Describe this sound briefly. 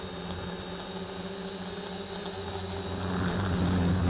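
Multicopter's electric motors and propellers humming steadily, heard through the drone's own onboard camera, with a steady high whine above the hum.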